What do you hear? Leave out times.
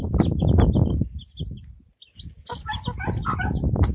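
A brood of young chicks peeping in quick runs of high cheeps around their mother hen.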